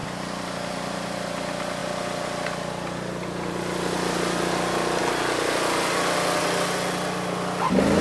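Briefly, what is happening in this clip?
Eliet Snowbob 9018T tracked two-stage snow blower running under load while clearing snow, its engine note shifting up and down a few times.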